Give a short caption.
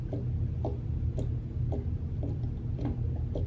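A cat lapping water from the bowl of a gravity-fed water dispenser.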